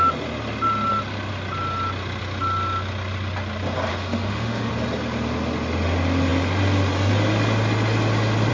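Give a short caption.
CASE backhoe loader's diesel engine running.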